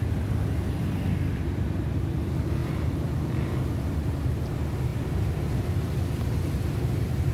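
Auto-rickshaw engine running steadily, heard from inside the open cab, under a steady hiss of rain and tyres on the wet road.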